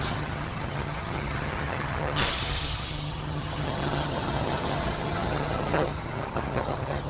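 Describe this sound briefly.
Low-floor city bus idling at the stop with its door open, its engine a steady low hum. Pneumatic air releases hiss over it.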